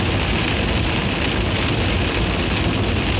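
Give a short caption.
Heavy rain and wet-road noise from inside a moving van: a steady hiss of rain and tyre spray over a low road rumble.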